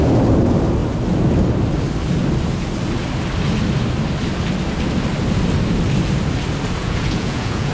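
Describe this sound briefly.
Heavy wind-driven rain and strong gusting wind of a severe storm, with the wind buffeting the microphone.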